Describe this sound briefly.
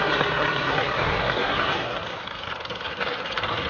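Fiat 640 tractor's four-cylinder diesel engine working under load as its front blade pushes sand.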